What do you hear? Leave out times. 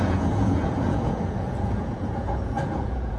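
Interior running noise of a JR Chūō-Sōbu Line commuter train at speed: a steady low rumble of wheels on rail.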